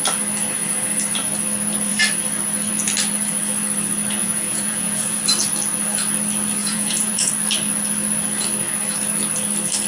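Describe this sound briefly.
Small scissors snipping and trimming a piece of snakehead (murrel) fish, scattered short sharp snips and wet handling of the flesh, over a steady high-pitched whine and a low hum.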